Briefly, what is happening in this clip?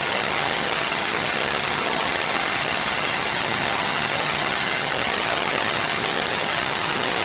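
Industrial machinery running steadily: a loud, even rushing noise with a thin high whine over it, unchanging throughout.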